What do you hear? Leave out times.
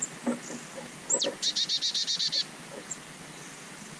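Small songbirds calling.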